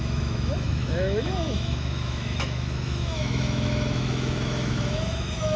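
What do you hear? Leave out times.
Engine of a shed mover running as it pushes a portable building.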